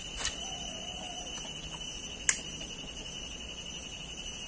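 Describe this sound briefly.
Steady high-pitched insect drone from the surrounding swamp forest, several thin tones held without a break.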